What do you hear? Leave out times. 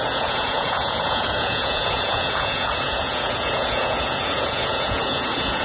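Hair dryer running steadily: a continuous blowing hiss with a faint high whine, and a few soft knocks from handling.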